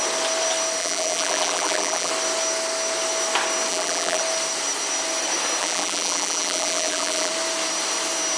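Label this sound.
vacuum cleaner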